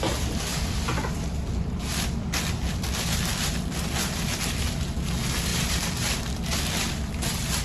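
Clear plastic packaging bag crinkling and rustling in uneven bursts as an air fryer's wrapped mesh tray is handled and pulled out of it.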